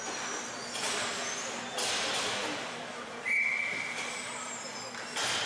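Ice skates scraping and gliding on the rink ice in several noisy swells, with one short, steady referee's whistle blast about three and a half seconds in, the loudest sound here.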